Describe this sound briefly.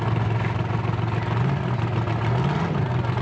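Two drag-race cars' engines running at a steady high idle on the starting line.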